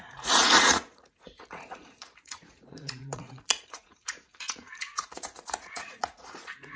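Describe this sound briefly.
Mouth-close eating of thick zhajiangmian wheat noodles: five loud slurps as mouthfuls of noodles are sucked in, with chewing between them.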